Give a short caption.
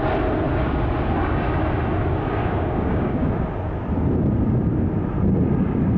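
KLM Boeing 777-300's twin jet engines at takeoff power as it lifts off and climbs out.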